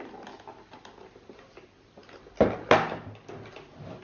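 A clear acrylic makeup organizer full of brushes and cosmetics being handled and set down on a wooden table. Light clicks and rattles, then two loud knocks a little over halfway through, with the contents rattling after each.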